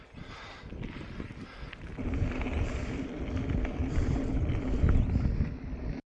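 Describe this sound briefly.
Wind buffeting the microphone in gusts over the rumble and scattered clicks and rattles of a mountain bike rolling on a dirt road.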